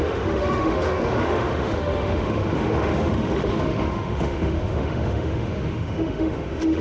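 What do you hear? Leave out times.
Tokyu 5050 series electric train running, heard inside the passenger car: a steady rumble of wheels on rail, with a few sharp knocks from the rail joints.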